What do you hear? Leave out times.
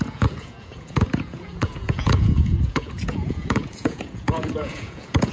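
Basketballs being dribbled on a brick-paved outdoor court: quick, uneven bounces, sometimes two balls at once, with no pause.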